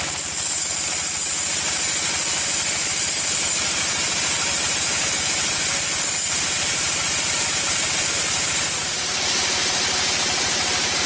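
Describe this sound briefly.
Band sawmill running: a steady machine drone as the blade cuts through a log, the sound shifting abruptly several times.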